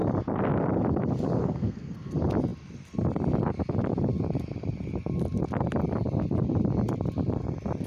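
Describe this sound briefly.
Wind buffeting the phone's microphone in irregular gusts, a loud low rumble that rises and falls.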